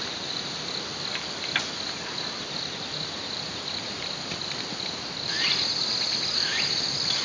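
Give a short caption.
Autumn insects chirping steadily in a high, pulsing rhythm, in the style of crickets or katydids.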